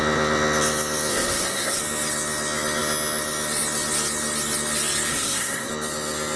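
Small electric motor of a mini wood lathe running steadily with a hum and whine. From about half a second in, sandpaper held against the spinning wooden blank adds a hiss as the last bit is taken off to bring it to size.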